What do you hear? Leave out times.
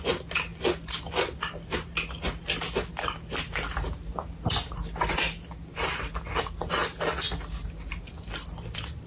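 A person chewing and biting seafood-boil food close to the microphone.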